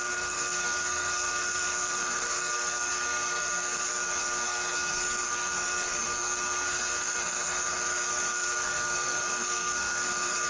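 Electric fan running with a steady hum and a high hiss, unchanging throughout.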